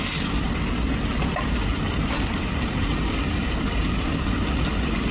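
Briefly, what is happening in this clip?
Tomato sauce and stock sizzling in a hot pan of fried onions.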